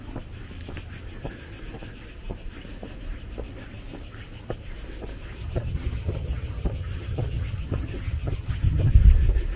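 Cicadas in a steady, high-pitched pulsing chorus, with footsteps crunching on a stony path about twice a second. Wind rumbles on the microphone near the end.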